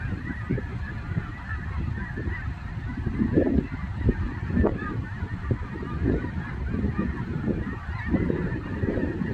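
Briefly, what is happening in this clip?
A huge flock of snow geese calling overhead: a dense, continuous clamour of overlapping honks, with a low rumble underneath.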